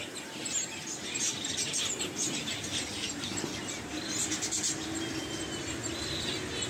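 Small aviary birds such as finches chirping and twittering, many short high calls scattered irregularly, over a faint steady low hum.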